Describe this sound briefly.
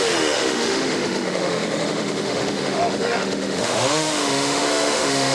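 Two-stroke gasoline chainsaw cutting into a standing tree trunk to fell it. The engine is revved up and down several times.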